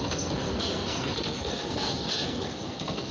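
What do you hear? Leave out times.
Alexandria tram passing close by on its street track: steel wheels rumbling and clattering over the rail joints.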